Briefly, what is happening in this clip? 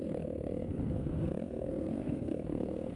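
Dirt bike engine running hard under load, its pitch rising and falling as the throttle opens and closes, heard from the rider's helmet camera.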